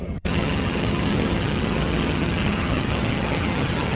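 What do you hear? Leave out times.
Steady whirring hum of a CO2 laser cutter running.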